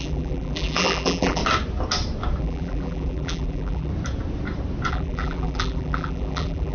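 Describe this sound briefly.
Socket ratchet clicking in quick runs with scattered metal clicks, as the already-loosened pinion nut is undone from the differential's pinion flange.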